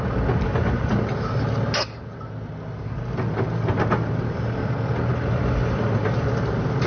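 KATO crawler excavator's diesel engine running steadily, dropping off suddenly about two seconds in and building back up over the next second or so, with a couple of sharp knocks.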